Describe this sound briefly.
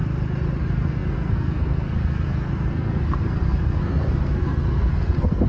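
Vehicle engine running with air rushing past, heard from on board the moving vehicle; the engine note rises and falls as it drives along.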